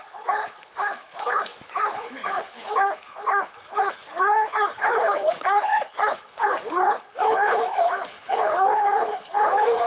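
A pack of bear hounds barking and bawling, several dogs at once in quick overlapping calls. The barking grows denser and louder about halfway through. It is the sound of hounds baying a bear that has been caught in a hole.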